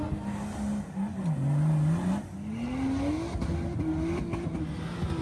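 An off-road 4x4's engine revving under load. Its pitch holds, dips about one and a half seconds in, climbs again and then holds higher.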